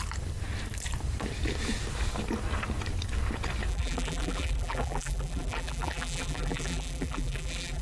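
A person chewing a mouthful of spaghetti and sausage: faint, wet mouth clicks and smacks at an irregular pace.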